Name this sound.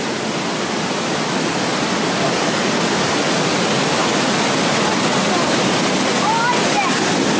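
stream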